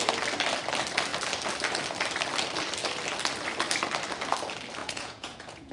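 An audience of schoolchildren clapping, a dense patter of many hands that thins out and dies away near the end.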